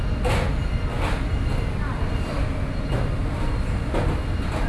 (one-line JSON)
{"title": "Zhongzheng Rd., Hualien City - in the street", "date": "2013-11-05 14:53:00", "description": "Being ready to start business and shopping street cleaning, Binaural recordings, Sony PCM D50 + Soundman OKM II", "latitude": "23.98", "longitude": "121.61", "altitude": "12", "timezone": "Asia/Taipei"}